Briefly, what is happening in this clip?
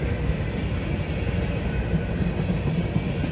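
Freight cars of a Norfolk Southern manifest train rolling past at close range: a steady rumble of steel wheels on rail, with clickety-clack as the wheels pass over rail joints.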